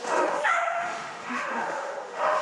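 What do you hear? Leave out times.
A dog barking several times in short separate barks, echoing in a large hall, as it runs an agility course.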